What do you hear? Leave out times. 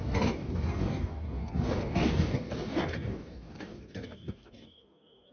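Inside the cabin of a single-engine light aircraft as it careens off the runway into grass.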